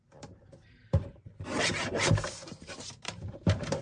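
Sliding-blade paper trimmer cutting a strip of paper: a sharp click, then a rasping scrape of the blade running along its rail through the paper for about a second and a half, and a few knocks near the end as the trimmer is picked up.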